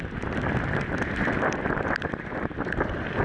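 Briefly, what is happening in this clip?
Wind rushing over the camera microphone as a mountain bike descends fast over rough gravel and dirt, with the bike rattling and many sharp knocks from the tyres and frame hitting bumps and stones.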